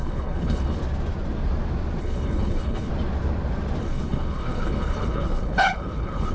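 Volvo B8R bus driving in heavy rain, a steady low rumble of engine and tyres on the wet road under a noise of rain and spray. About five and a half seconds in, a vehicle horn gives one short toot.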